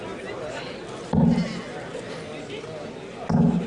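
Steel-tip darts striking a bristle dartboard: two sharp thuds about two seconds apart, over a faint background murmur.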